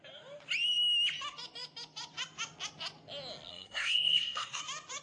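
High-pitched laughter: a quick run of short laughing pulses, broken by two long, shrill squeals, one about a second in and one about four seconds in.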